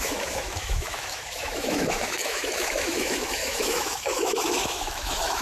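Shallow, muddy river water trickling and running, with one short sharp click about three-quarters of the way through.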